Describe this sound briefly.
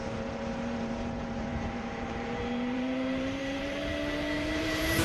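Sportbike engine running steadily.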